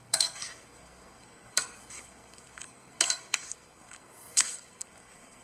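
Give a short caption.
Metal tongs tossing spaghetti through a cheese sauce in a stainless steel pan: a soft wet stirring sound with about six sharp clinks of the tongs against the pan.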